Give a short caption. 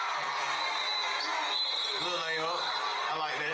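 Basketball game sound in a gymnasium: a ball bouncing and sneakers squeaking on the hardwood court, with voices from players and the crowd.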